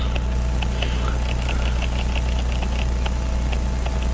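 A steady low electrical hum, with faint quick ticks running through it at about five or six a second, from the escapement of a Howard 21-jewel pocket watch movement that is still running in its holder.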